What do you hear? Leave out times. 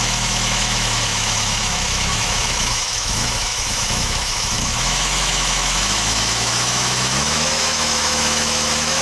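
Morris Mini's BMC A-series four-cylinder engine running on a test after a new oil-filled ignition coil is fitted.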